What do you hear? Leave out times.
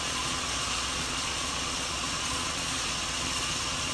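Sawmill machinery running steadily: an even mechanical hiss with several held tones that does not change.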